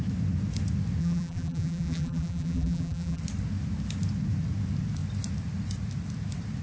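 Rain and fireplace ambience: a steady low rumble of rain, with sharp crackles from a wood fire popping at irregular moments.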